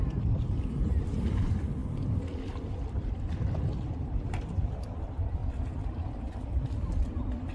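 Wind buffeting the microphone with a steady low rumble, over sea water lapping against the seawall rocks, with a faint click or two.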